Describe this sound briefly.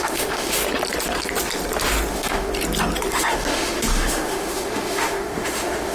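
A dog licking and chewing raw ground food off a wooden cutting board.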